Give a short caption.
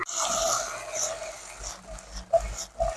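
A wooden spatula stirring baby corn chilli in a nonstick kadai, with a few short scraping strokes. After a brief break comes a steady hiss with small knocks as the food is tossed in the pan.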